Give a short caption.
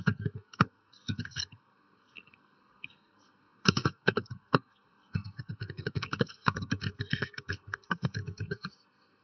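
Typing on a computer keyboard.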